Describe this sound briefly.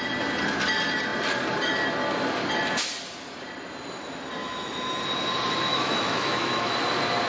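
Conrail diesel locomotives pass sounding a multi-chime horn in a long blast.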